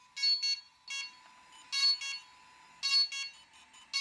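DJI Inspire 1 drone beeping in repeated high-pitched double beeps, about one pair a second, while its firmware installs: the normal signal of an upgrade in progress.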